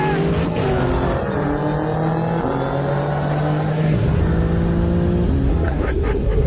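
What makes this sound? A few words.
car engine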